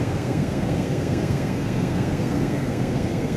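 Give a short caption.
1975 KONE inclined traction elevator setting off down its sloped shaft.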